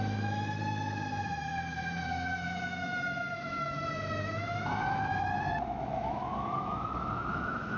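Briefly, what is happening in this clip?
Emergency vehicle sirens of fire engines and an ambulance responding: repeated wails that rise quickly and fall slowly, one siren giving way suddenly to another several times.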